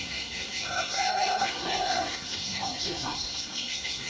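Birds chirping steadily in the background, many short high chirps a second, with two rising-and-falling pitched calls between about one and two and a half seconds in.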